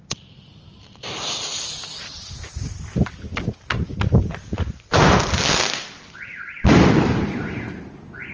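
A 1.75-inch single-shot aerial firework shell bursting in the sky: hissing and crackling, scattered sharp cracks, then two loud bangs about a second and a half apart, the second trailing off into crackle. A car alarm chirps with a repeated rising tone in the background from a little after the first bang.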